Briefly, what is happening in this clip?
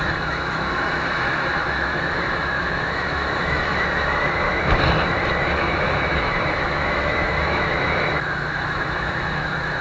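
TVS Apache RTR 180 motorcycle's single-cylinder engine running at road speed with wind and road noise.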